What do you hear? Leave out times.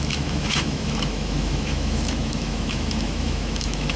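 Irregular light clicks and taps of plastic as a disassembled keyboard's case and membrane circuit sheet are handled and pressed into place, a few sharper clicks standing out.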